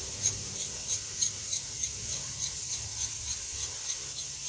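Steel jam nut being spun by hand along the threaded shaft of a tie rod, giving a light regular ticking about three times a second over a low steady hum.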